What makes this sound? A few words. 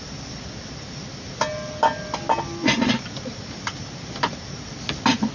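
spoon and bowl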